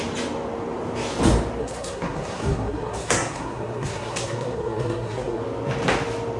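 A few short knocks and clicks at irregular times, the loudest a low thump about a second in, over a steady faint electrical hum.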